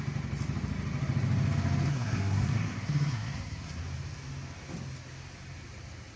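A motor vehicle engine passing by: a low, steady engine hum that grows louder to a peak about one and a half to two and a half seconds in, then fades away.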